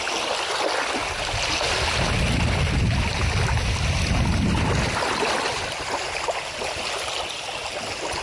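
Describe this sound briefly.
Steady hiss of wind-driven horizontal rain.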